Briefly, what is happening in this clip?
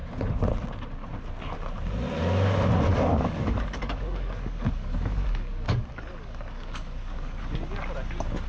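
Off-road 4x4 engine running at low speed as the vehicle crawls over a rocky obstacle, with indistinct voices.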